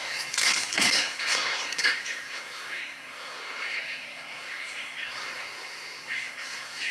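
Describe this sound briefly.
Gloved hands laying and smoothing fiberglass cloth over a foam tail part: a few sharp crinkles and taps.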